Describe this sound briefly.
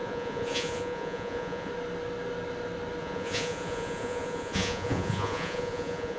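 Rail-car toilet flush cycle: water runs steadily into a stainless steel bowl over a constant hum, with a few scattered clicks.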